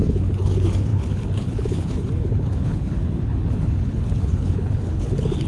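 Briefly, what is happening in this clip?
Pigeons cooing over a steady low hum.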